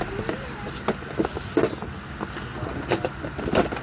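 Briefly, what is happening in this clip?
Clicks and knocks of a hard plastic toy wardrobe being handled.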